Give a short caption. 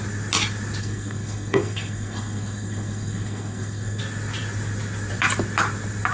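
Clear plastic bowls clacking as a toddler handles and knocks them: scattered sharp clicks.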